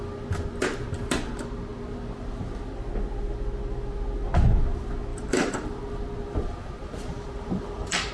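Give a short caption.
Door sounds: a metal lever handle and latch clicking and a door knocking shut.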